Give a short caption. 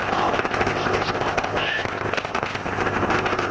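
Space Shuttle launch roar from a distance: a loud, continuous rumble thick with rapid crackling from the solid rocket boosters as the shuttle climbs. Faint voices sound underneath.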